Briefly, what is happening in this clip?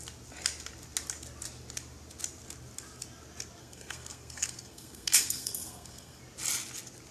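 Metal kitchen utensils clinking and scraping against a metal muffin tin and dishes in scattered short strokes.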